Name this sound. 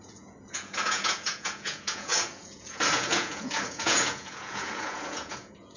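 metal gate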